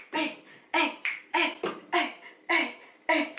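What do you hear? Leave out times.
A woman's voice: a short sung phrase.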